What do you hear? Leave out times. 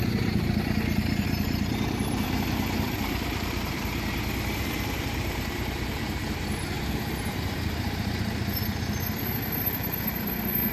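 Engine of a double-decker bus running close by as it pulls past and drives off.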